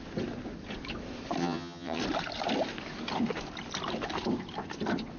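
A bucket dipped over the side of a small boat for water and a pike lifted into it: scattered splashes and handling knocks, the sharpest about one and one and a half seconds in.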